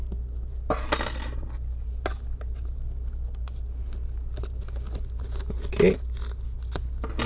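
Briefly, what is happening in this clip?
Small scattered clicks and scrapes of metal tweezers and a steel pry tool picking at the edge of a laptop LCD panel to catch its adhesive pull-strip.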